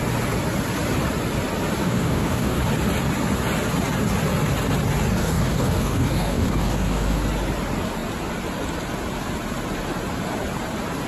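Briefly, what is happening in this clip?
Steady rush of flowing river water.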